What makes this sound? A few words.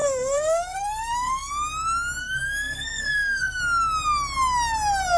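siren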